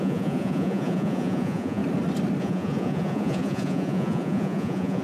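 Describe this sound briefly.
Car driving at a steady speed, heard from inside the cabin as a constant low road and engine rumble, with a few faint clicks.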